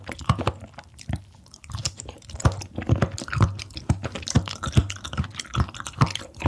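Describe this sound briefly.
Close-miked chewing of raw abalone slices: a steady run of wet, crunchy mouth sounds with short clicks, broken by two brief lulls.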